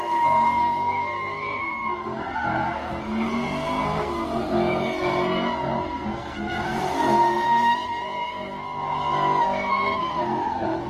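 A car doing a burnout: its tires squeal in a wavering, sustained screech while the engine revs up and down.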